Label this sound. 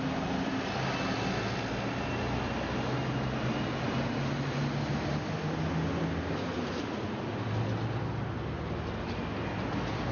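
traffic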